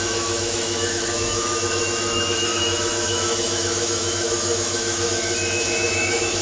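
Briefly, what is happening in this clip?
Siemens electric drive motor and inverter in a converted BMW 840Ci whining steadily at low speed.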